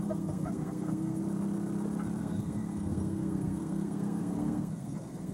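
A small engine running at a steady speed, a low even hum that eases off near the end.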